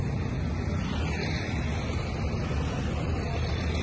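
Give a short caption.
Light road traffic, mostly motorcycles and scooters passing, heard as a steady low rumble with wind buffeting the microphone.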